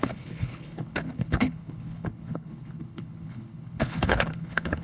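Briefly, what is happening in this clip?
Handling noise: scattered clicks and knocks of hands and the phone against a cordless leaf blower's plastic housing.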